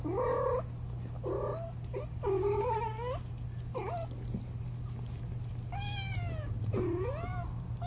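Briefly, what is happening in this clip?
Kittens meowing again and again, a dozen or more short high calls that rise and fall in pitch, some coming close together. A steady low hum runs underneath.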